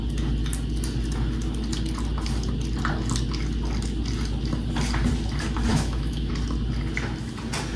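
A three-week-old puppy eating soft, mashed puppy food from a bowl: irregular small wet chewing and lapping clicks.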